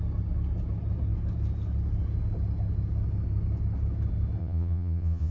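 Pickup truck's engine and road noise heard from inside the cab as it rolls slowly: a steady low rumble.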